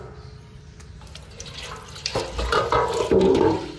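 Tap water running into a sink as a large platter (parat) is rinsed, with louder splashing and knocks of the platter about two and a half seconds in.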